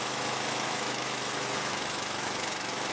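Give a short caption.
Snapper riding mower's 14.5 hp Briggs & Stratton engine starting up.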